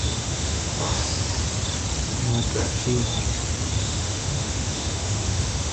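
A cricket chirping: short, evenly spaced high chirps over a steady hiss of night ambience.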